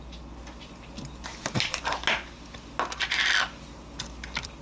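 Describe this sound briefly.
A metal spoon tapping and scraping inside a plastic fruit cup as pineapple chunks are scooped out.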